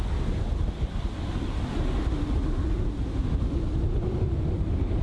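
Wind buffeting the camera microphone, a loud, steady low rumble. A faint wavering engine drone sits underneath in the second half.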